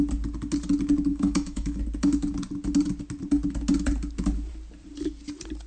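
Typing on a computer keyboard: a quick run of keystrokes that thins out to a few scattered taps after about four and a half seconds.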